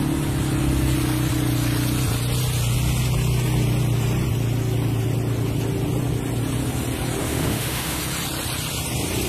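Quad bike (ATV) engine running and revving as it drives through a muddy puddle, with water splashing up from the wheels.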